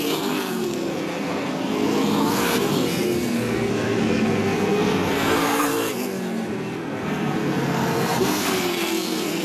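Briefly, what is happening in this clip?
Several stock-car engines racing in a pack around a short oval track.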